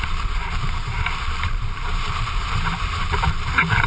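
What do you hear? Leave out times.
Slalom windsurf board planing fast over choppy water: a steady rush and hiss of water spraying off the hull, with wind rumbling on the microphone.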